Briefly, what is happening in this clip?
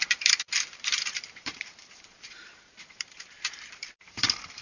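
Hands working wiring inside a heat pump's sheet-metal control box.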